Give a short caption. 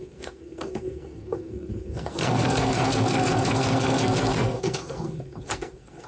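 Brother sewing machine running a zigzag stitch in five starts and stops.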